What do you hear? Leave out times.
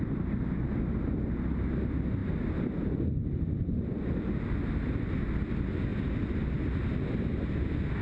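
A Yamaha Ténéré motorcycle riding at steady speed, recorded from a helmet-mounted camera: wind rushing over the microphone over the low drone of the engine.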